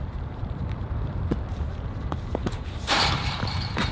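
Discus throw on a concrete circle: faint shoe scuffs and clicks as the thrower turns, a short rushing burst about three seconds in, and a sharp, loud click at the very end.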